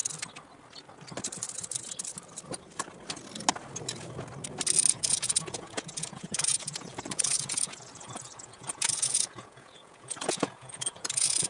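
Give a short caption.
Ratchet spanner clicking in bursts, with metal clinks and rattles, as the rocker shaft assembly is unbolted and lifted off an MGB engine's cylinder head.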